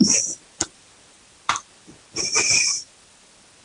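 The last syllable of a spoken question, then a pause holding a few faint, isolated clicks and one brief soft sound, ending in dead silence.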